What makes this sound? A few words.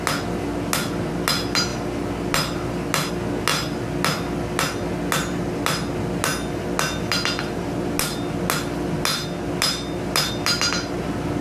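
hammer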